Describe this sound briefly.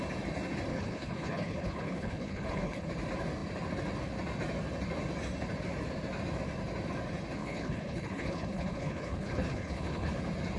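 Freight train of covered hopper cars passing at speed: the steady noise of steel wheels running on the rails.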